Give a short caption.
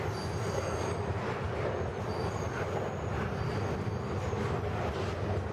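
Double-stack intermodal well cars of a freight train rolling past: a steady rumble of steel wheels on rail.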